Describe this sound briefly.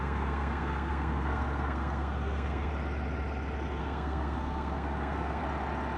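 Fire engine ladder truck's diesel engine idling steadily, a low, even rumble.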